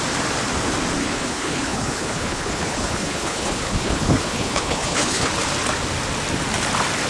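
Sea surf surging and foaming among shore rocks, a steady rush of breaking water, with a brief knock a little past the middle.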